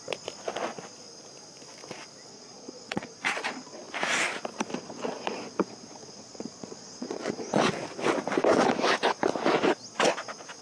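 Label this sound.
footsteps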